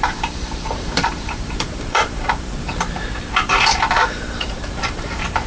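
Small scattered clicks and scrapes of a screwdriver working the screws of a temperature controller's plastic terminal block, with one sharper click about two seconds in.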